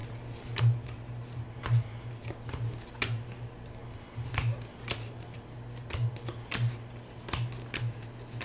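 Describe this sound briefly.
Football trading cards being handled and flipped through one by one, making a run of crisp flicks and snaps.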